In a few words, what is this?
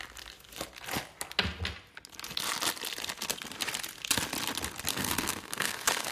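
coin purse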